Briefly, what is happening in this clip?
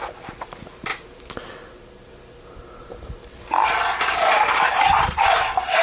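Wire and diagonal cutters being handled on a wooden workbench while lengths of wire are cut from a spool: scattered sharp clicks and taps.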